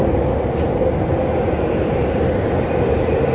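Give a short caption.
Running sound inside a Y500 series commuter train car: steady wheel-and-rail rumble with the whine of the Hitachi IGBT inverter and traction motors rising slowly in pitch, a sign of the train gathering speed.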